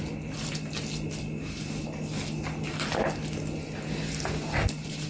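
A utensil stirring mayonnaise-coated potato salad in a plastic bowl: faint squishing and scraping, with two brief louder knocks or squelches about three and four and a half seconds in, over a faint steady hum.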